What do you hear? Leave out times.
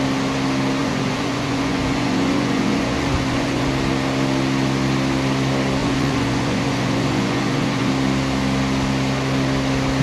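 Steady machine hum over an even hiss, with several low tones that hold constant throughout.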